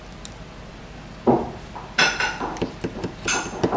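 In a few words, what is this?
bread knife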